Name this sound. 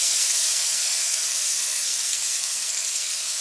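frying pan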